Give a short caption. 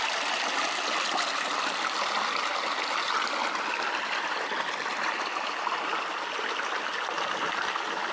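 Small shallow forest stream flowing over a low spot in the ground, a steady rushing ripple of water.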